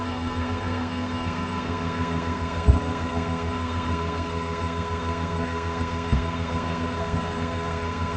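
Steady electrical hum with a fast low pulsing, and a single low thump about two and a half seconds in, with a fainter one later.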